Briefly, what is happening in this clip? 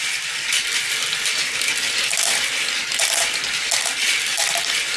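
Marbles rolling down a wooden-and-plastic marble run: a steady rolling rattle with many sharp clicks along the way.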